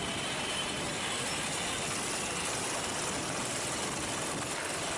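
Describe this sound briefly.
Go-kart engines running on the track, their pitch rising and falling with speed over a steady, noisy rumble.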